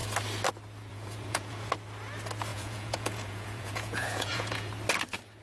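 Plastic steering column covers being pulled apart by hand: several sharp clicks and snaps as the retaining clips let go, the loudest about five seconds in, over a steady low hum.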